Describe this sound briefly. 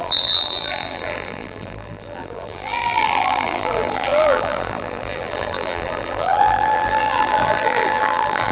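Players shouting and cheering in a large, echoing gym during a volleyball match, with several sharp thuds of the ball being struck.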